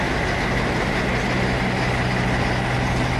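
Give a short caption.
Steady hum of stationary heavy vehicles idling, with a constant low drone and a faint high whine over street noise.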